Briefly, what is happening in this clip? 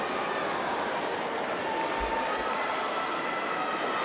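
Indoor sports-hall ambience: steady, indistinct chatter of many voices, with a few soft thumps.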